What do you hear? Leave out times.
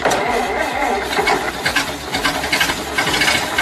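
A steady hiss.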